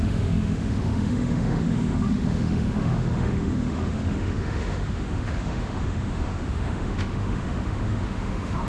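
A car engine idling steadily with a low rumble, with wind on the microphone.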